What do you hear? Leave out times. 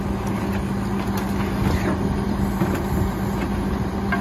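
Heil PowerTrak rear-loader garbage truck on an Autocar WX chassis working its packer.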